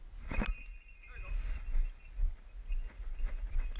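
A sharp knock about half a second in, a brief cry just after one second, then repeated low thumps and rustling on the body-worn camera as its wearer moves quickly.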